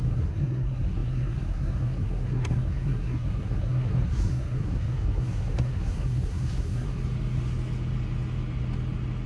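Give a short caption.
Car driving at low speed, heard from inside the cabin: a steady low engine and road drone with a low rumble from the tyres, with no sudden events.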